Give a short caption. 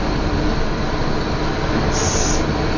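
Cabin noise of a Mercedes O403 coach driving on a wet road: a steady engine and road rumble, with a few short high hisses.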